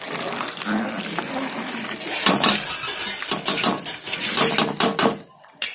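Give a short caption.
A metal ladle stirring, scraping and clinking against the side of an aluminium cooking pot.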